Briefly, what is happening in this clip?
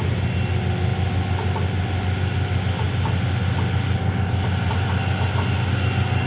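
Heavy diesel engine running at a steady idle, a low even hum.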